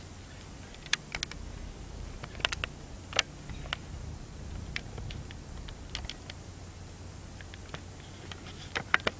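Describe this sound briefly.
Irregular sharp clicks and crackles, a dozen or so spread unevenly.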